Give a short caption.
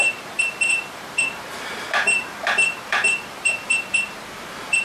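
Wanptek TPS605 bench power supply giving short, high beeps, each with a small click, as its front-panel knob and buttons are worked to set the voltage down from 30 V. There are about fifteen of them at an uneven pace.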